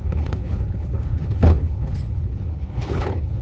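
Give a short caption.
A clogged air filter being handled at an air handler's filter slot: scraping, rustling and a few knocks.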